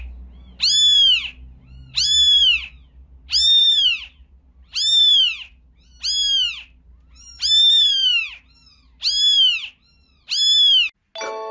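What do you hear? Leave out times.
Low steady cat purring with two short rising kitten mews.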